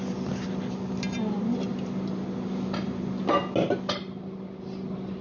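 Tableware clinking and knocking at a meal, with a quick cluster of four sharp clinks and knocks a little past halfway as a drink can is handled on the table. A steady low hum runs underneath.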